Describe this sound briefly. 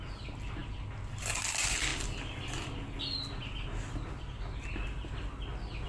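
Eating chicken soto.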